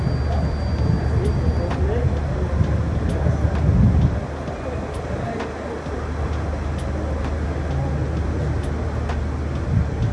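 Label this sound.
ambient hum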